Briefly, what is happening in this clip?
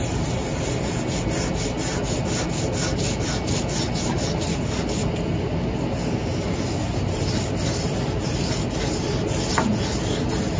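220-grit sandpaper on a hand-held block rubbed hard back and forth over the shellac finish of a piano case, in quick, even strokes. The paper is levelling the French-polished shellac and knocking down its high spots between coats.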